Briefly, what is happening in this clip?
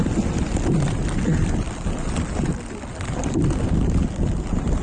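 Steady rain falling on an open fishing boat and the sea around it, with a few brief, faint calls from the crew.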